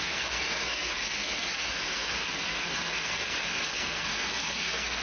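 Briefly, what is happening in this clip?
Hot water poured in a steady stream from a stainless steel kettle into a stockpot full of leaf-wrapped rice dumplings, splashing over them as the pot fills.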